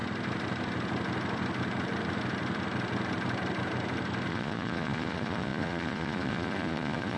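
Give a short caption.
Engine of an open three-wheeled car running at low revs, a steady idle as the car creeps forward and turns on gravel.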